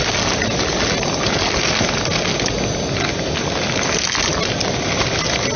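Plastic zip-top bag crinkling as dry macaroni noodles are poured from it into a pot of boiling water, with a brief louder rustle about four seconds in, over a steady low hiss.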